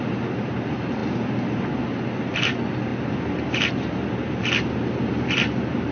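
Steady low hum of an indoor enclosure's ventilation, with four short sharp clicks about a second apart in the middle.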